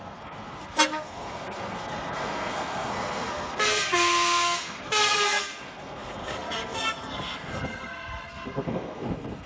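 Lorry air horn sounding as the lorry passes beneath on the motorway: a brief toot, then two longer blasts about a second apart, the first one dropping in pitch partway, over the steady rumble of the lorry's engine and tyres. The rumble rises near the end.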